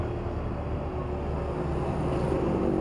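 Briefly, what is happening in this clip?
Motorcycle engine running as the bike rides along a street, with road and traffic noise.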